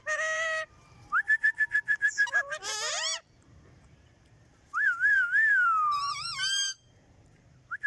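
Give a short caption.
Rose-ringed parakeets whistling and chattering: a string of short whistled calls, some held, some wavering or gliding up and down in pitch.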